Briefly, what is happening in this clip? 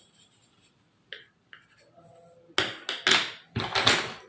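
Colored pencils being handled and set down among other pencils on a wooden desk. A few faint clicks come first.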